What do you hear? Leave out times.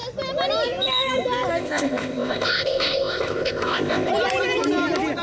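Many young male voices shouting and calling over one another, a continuous crowd of overlapping chatter from players in a kho kho game.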